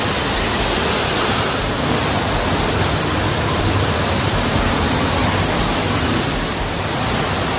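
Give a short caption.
Steady, even rush of falling water.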